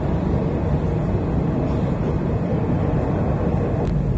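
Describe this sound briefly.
Steady running rumble of a passenger train carriage heard from inside the cabin as it travels along the track.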